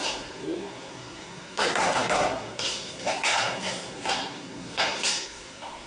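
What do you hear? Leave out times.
Metal spoon scraping and knocking inside a plastic yogurt tub while yogurt is scooped out into the mixing bowl: repeated, irregular clinks and scrapes.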